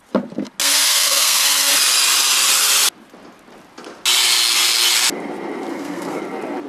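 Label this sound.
angle grinder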